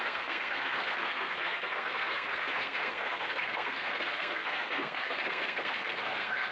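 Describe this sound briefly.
Audience applauding: dense, steady clapping that swells up as the speech ends and holds level throughout.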